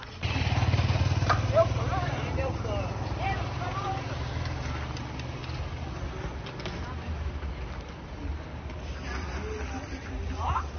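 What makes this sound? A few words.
wind noise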